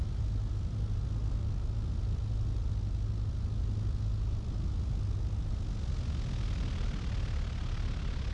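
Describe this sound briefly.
Cessna 170B's engine and propeller droning steadily on a ski landing approach and touchdown on snow, heard from outside the aircraft with heavy wind rush.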